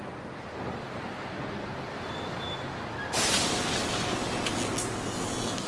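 Krone BiG X self-propelled forage harvester running under load while chopping standing maize: a steady engine and machinery drone. About three seconds in it becomes louder and harsher, with a steady whine laid over it.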